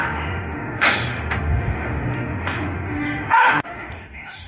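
A dog barking: one short, sharp bark about three and a half seconds in, the loudest sound here, with a single sharp click about a second in over a steady low background noise that drops away just after the bark.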